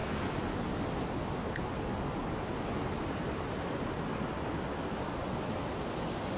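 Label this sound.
ocean surf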